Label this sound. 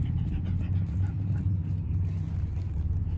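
engine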